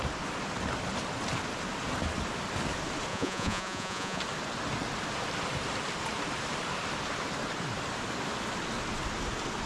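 Steady rushing hiss of running water and rain, from a rain-swollen mountain stream and trail runoff, with a few scattered light knocks.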